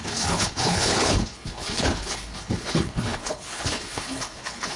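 Packing tape on a cardboard box being slit with a blade, a scraping rasp, followed by the cardboard flaps being pulled open with rustling and several sharp knocks.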